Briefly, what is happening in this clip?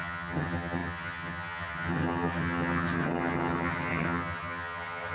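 Diamond DA40 single-engine piston aircraft at full power on a go-around, its engine and propeller drone fading as it climbs away. Wind buffets the microphone throughout, in strong gusts after the drone fades.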